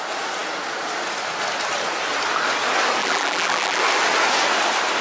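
Steady hiss of sea water washing against the rocks, growing a little louder about halfway through.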